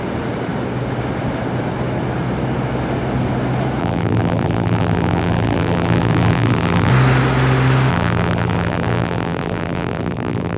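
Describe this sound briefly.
Floodwater rushing steadily across a road. A pickup truck drives through the water.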